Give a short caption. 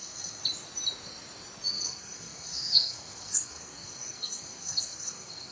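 Night chorus of insects: a steady high trill with scattered short, sharp chirps.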